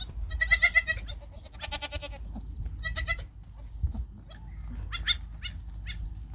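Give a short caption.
Miniature goats bleating over and over, about a dozen separate high-pitched calls.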